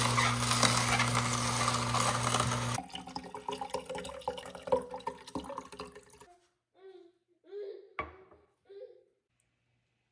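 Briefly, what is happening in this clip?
Horizontal masticating juicer running as celery stalks are pushed down its chute.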